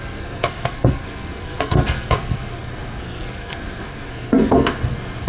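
Cat5e cable being handled and its jacket worked loose for stripping: scattered light clicks and knocks against a table, with a sharper pair of knocks about three quarters of the way in.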